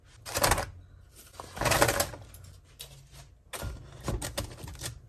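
A bamboo steamer being handled on the stove, with its woven bamboo lid set on top. There are three bursts of light wooden knocking and rattling, the last a run of sharp clicks as the lid goes on.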